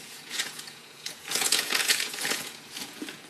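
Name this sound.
rummaging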